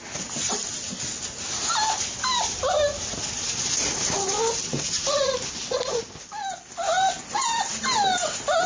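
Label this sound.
puppy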